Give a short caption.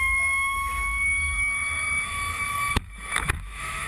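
Fire truck siren heard from inside the cab: it winds up quickly, holds high with a brief dip.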